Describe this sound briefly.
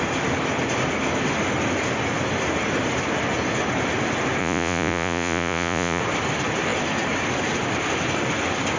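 Power looms running in a weaving shed: a loud, steady mechanical clatter.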